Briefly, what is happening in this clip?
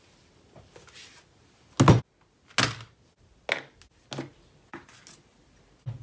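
Drawing supplies (a pencil, an eraser, a cork coaster) set down one after another on a hardcover notebook and tabletop: a series of about seven short knocks and thunks.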